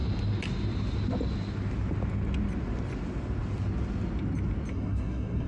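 Small clicks and rubbing of fingers handling a perfume bottle and its cap, with one sharper click about half a second in, over a low steady hum.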